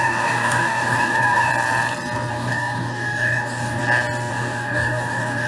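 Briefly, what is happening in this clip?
Corded electric dog clippers buzzing steadily while trimming a dog's face.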